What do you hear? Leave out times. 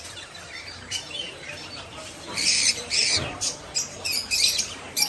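Caged birds, budgerigars among them, chirping and squawking in short, scattered calls.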